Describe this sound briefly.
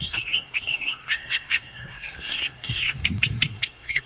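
Sooty-headed bulbul calling: a busy run of short chirping and bubbly notes with quick up-and-down pitch sweeps, repeated throughout.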